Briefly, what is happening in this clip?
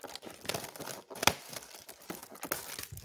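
Plastic shrink wrap being torn and crinkled off a cardboard trading-card box.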